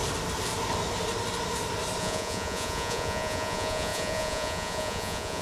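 DB Class 422 electric multiple unit running, heard from inside the carriage: a steady rumble of wheels on rails with a steady whine from its Bombardier MITRAC IGBT traction inverter and motors.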